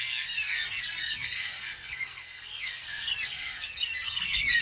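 A flock of Carnaby's black cockatoos calling over one another: a steady racket of many short, falling calls overlapping.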